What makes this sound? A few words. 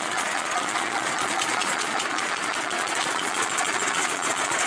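diesel engine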